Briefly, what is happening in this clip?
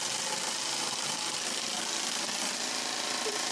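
Kossel delta 3D printer's Z-tower stepper motor straining to drive its carriage upward, with the other towers vibrating, making a steady mechanical buzz. During G29 bed probing the Z motor climbs instead of going down, a fault that reversing its wires only sends the other way.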